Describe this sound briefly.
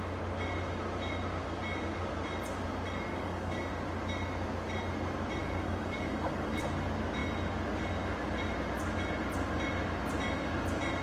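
Amtrak Downeaster train led by a GE P42DC diesel locomotive approaching at low speed, with a steady low engine rumble that grows slightly louder.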